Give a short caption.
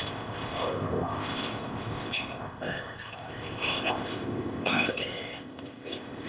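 Metal hand tools clinking as they are handled.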